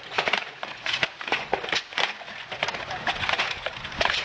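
About a dozen sharp wooden knocks and clacks at an irregular pace, roughly two or three a second: practice weapons striking during sparring.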